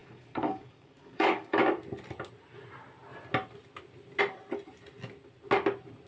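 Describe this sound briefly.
Scattered knocks and clinks of metal kitchen utensils against cookware on a gas stove.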